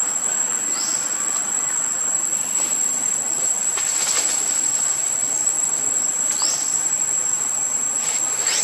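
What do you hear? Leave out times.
A steady, high-pitched insect chorus in forest.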